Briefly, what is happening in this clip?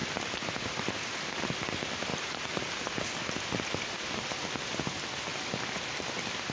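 Heavy rain falling steadily on foliage and ground, a dense continuous hiss, with drops striking the umbrella just overhead.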